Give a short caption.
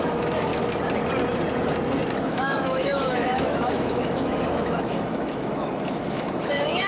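Steady engine and road noise inside a moving coach bus.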